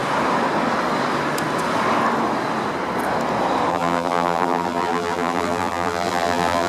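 Steady rushing background noise of distant road traffic, swelling and easing slightly, with a few faint clicks.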